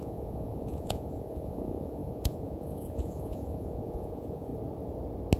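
Steady low room hum with four sharp, light taps scattered through it: fingertip taps on a phone's touchscreen.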